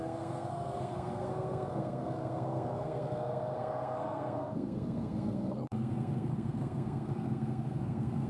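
A Dodge Challenger's engine accelerating hard down a drag strip, its pitch climbing with a gear change about two seconds in. About five seconds in, the sound cuts abruptly to a rougher engine running at a steady speed.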